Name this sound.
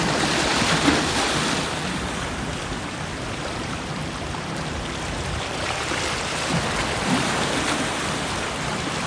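waves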